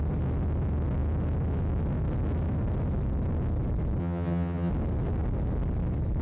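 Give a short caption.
Yamaha XVS1300's V-twin engine running steadily on the move.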